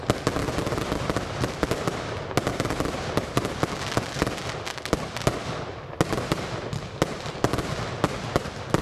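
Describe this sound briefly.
A dense, unbroken barrage of fireworks.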